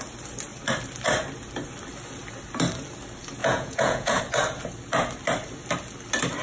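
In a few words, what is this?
spoon on pan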